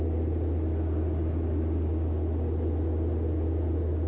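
Piper Cherokee 180's four-cylinder Lycoming O-360 engine and propeller making a loud, steady drone with a strong low hum, with no change in pitch.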